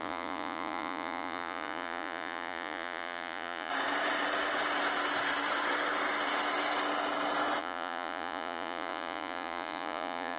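Sound module of a radio-controlled Hitachi Zaxis model excavator playing a diesel engine running steadily while the machine digs, heard as a continuous drone.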